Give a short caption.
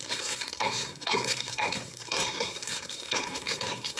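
Wooden spoon stirring a thick onion sauce in a stainless steel pot, with irregular scrapes and light knocks against the pot, as the sauce is cooked down until its water is gone.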